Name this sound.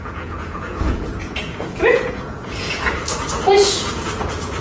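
dog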